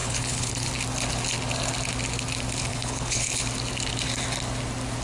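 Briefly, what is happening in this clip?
Aluminium foil crinkling faintly as hands squeeze a roasted garlic bulb wrapped in it, pressing the soft cloves out.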